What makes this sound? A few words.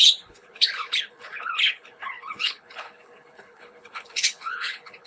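parakeet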